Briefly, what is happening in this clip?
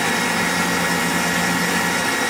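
ACE KISS 104 selective soldering machine running with its solder fountain pump going while a circuit board is processed over the nozzle: a steady hum with hiss and a few constant tones.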